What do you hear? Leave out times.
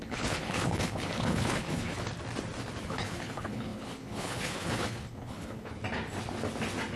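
Clear plastic poly bag crinkling and rustling in irregular spells as a jacket is pulled out of it and handled.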